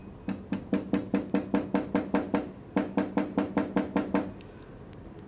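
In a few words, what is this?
hammer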